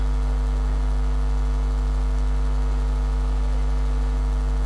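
Steady low electrical hum, with a constant buzz made of a few fixed tones, typical of mains hum in an amplified sound system.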